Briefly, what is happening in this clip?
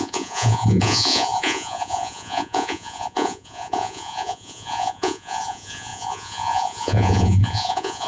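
Metal spoon stirring and scraping around a stainless steel pan of hot water with star anise pieces, in steady repeated strokes.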